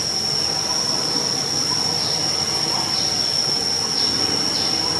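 Steady high-pitched insect drone, one unbroken tone, with a few faint short falling chirps over a low outdoor background hum.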